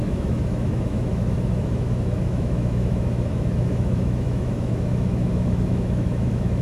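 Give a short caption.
Single-engine light airplane's piston engine and propeller droning steadily as heard inside the cockpit in flight, the engine note shifting a little now and then.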